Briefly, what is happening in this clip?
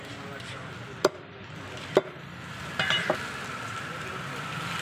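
A heavy cleaver chopping pigeon meat and bones on a wooden log block: about a dozen sharp chops at irregular intervals.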